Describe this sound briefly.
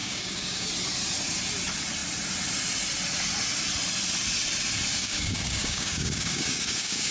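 Steady hiss of escaping steam from a steam locomotive standing with its train, growing slightly louder.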